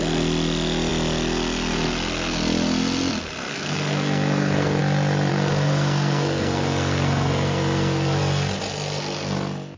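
Battery-powered Equalizer windshield cut-out saw running steadily while its blade cuts through the wet urethane bead holding the windshield. Its pitch shifts slightly about three and a half seconds in, and it stops near the end.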